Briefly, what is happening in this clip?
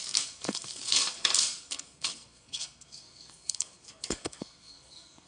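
Hands working on a boltless steel rack.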